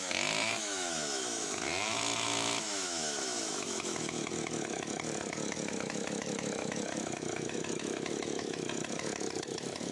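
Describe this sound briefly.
Partner R11 chainsaw's 90cc direct-drive two-stroke engine running, revved up and down repeatedly.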